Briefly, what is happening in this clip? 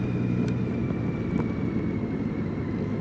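BMW K1600 GT's inline six-cylinder engine running steadily at low town speed, heard from the saddle, with a faint thin high whine above it.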